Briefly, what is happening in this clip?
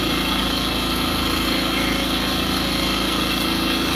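Portable generator engine running steadily, a constant drone.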